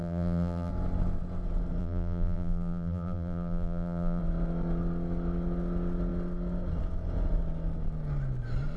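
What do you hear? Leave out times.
Mk2 Ford Escort RS2000 race car engine heard from inside the cockpit, running hard at high revs.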